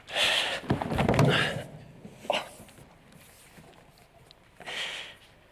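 A man's body hitting a stage floor as he drops down to lie on it: a few heavy thuds between a half and one and a half seconds in, loudest of all, with a rush of breath picked up by his headset microphone. A short breath or exhale follows near the middle and again later as he begins to push himself back up from the floor.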